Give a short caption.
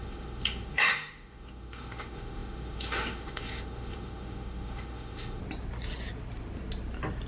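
A spoon scooping rice out of a small takeout cup and tipping it into bowls of gumbo: soft scrapes and light clicks of utensil on containers.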